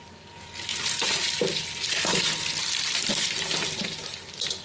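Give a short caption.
Boiled potatoes and their hot water being tipped from the pot into a strainer to drain.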